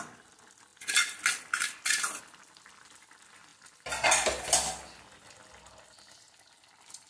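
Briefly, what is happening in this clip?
A metal spoon clinking and scraping against a stainless steel pan as a fish stew is stirred, in irregular strokes.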